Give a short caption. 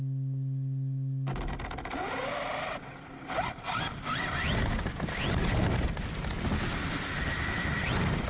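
Traxxas Sledge 6S brushless RC monster truck heard from its on-board camera. A steady hum while it sits still.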